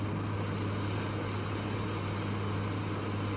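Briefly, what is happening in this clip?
Large Caterpillar hydraulic excavator's diesel engine running steadily under load as it digs, a constant low drone.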